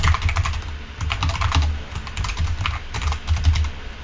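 Typing on a computer keyboard: irregular quick runs of keystrokes that stop shortly before the end.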